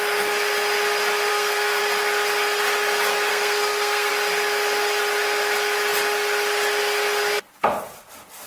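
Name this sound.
power tool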